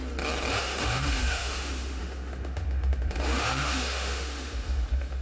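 Chainsaw engine revved up and back down twice, about three seconds apart, over a steady low rumble.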